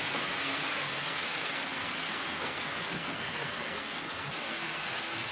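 Model freight train rolling along the layout's track: a steady rushing rattle of small wheels on metal rails, with a faint motor hum underneath.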